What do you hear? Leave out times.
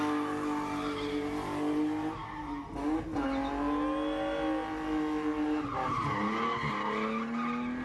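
A Nissan 350Z's V6 engine held at high revs during a burnout, tyres spinning against the pavement.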